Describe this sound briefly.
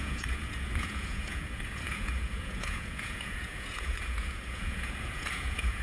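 Speed-skate blades scraping and swishing on ice stroke after stroke, with scattered sharp clicks, under a steady low rumble of wind on the microphone of a moving skater's camera.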